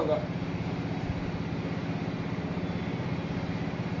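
A steady low mechanical hum, like a motor or machine running, holding at an even level. A man's voice trails off just after the start.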